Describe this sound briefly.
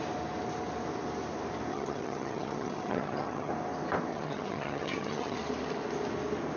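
Steady kitchen background hum with a faint steady tone.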